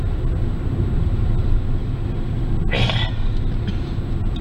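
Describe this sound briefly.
Steady low rumble of a car driving along the road, heard from inside the cabin.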